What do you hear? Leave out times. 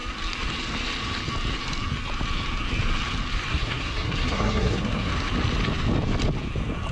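Mountain bike rolling down a dirt trail: wind buffeting the action camera's microphone over a low tyre rumble, with small knocks and rattles from the bike.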